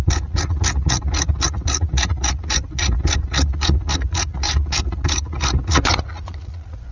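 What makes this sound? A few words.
ratchet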